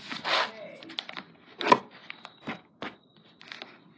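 Pen scratching and tapping on sketchbook paper while drawing: a few short scratchy strokes, then a run of small clicks with one sharp click about two seconds in.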